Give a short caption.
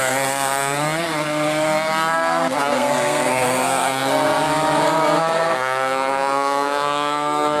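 Several racing motorcycles revving hard as they go by, their engine pitch climbing and dropping again and again as the riders shift up through the gears, with more than one engine heard at once.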